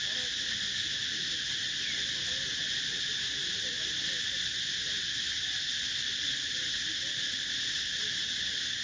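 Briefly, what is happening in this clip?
Steady chorus of insects, a continuous high-pitched drone that holds at one level without a break.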